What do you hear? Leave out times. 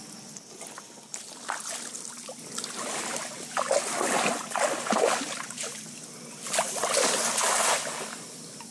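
Water trickling, dripping and sloshing from a wet cast net as it is hauled and handled in shallow water and on mud.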